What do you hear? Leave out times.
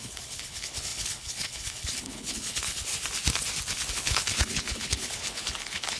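Shaving brush swirling and whipping soap into lather in a plastic tub, close to the microphone.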